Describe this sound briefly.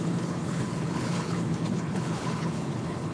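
Steady engine and tyre noise of a car being driven, heard from inside the cabin as a low, even hum.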